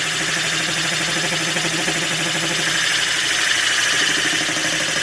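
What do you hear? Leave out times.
Milling machine spindle running a boring head through a light cut in the port of a Saab intake manifold, with a steady hiss of coolant spray over a low hum.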